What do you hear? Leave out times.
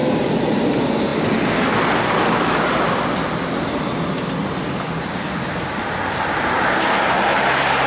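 Street traffic passing.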